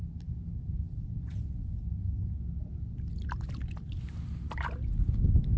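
Shallow water sloshing and dripping around a wader's legs over a steady low rumble, with a cluster of small splashes and drips about two and a half to four and a half seconds in. The low rumble swells near the end.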